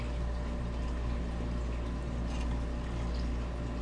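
Steady hum and water noise of aquarium pumps and filters running, with a few faint taps.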